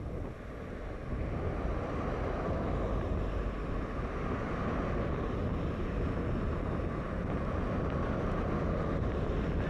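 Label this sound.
wind noise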